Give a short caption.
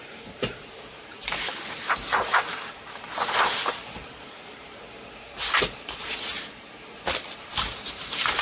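Sheets of paper being handled, rustling and sliding against each other and the craft paper underneath, in irregular bursts with a few sharp taps.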